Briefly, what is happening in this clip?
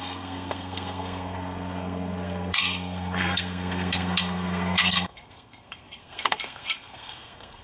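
Hand tools clicking and clinking on metal while loosening exhaust manifold bolts.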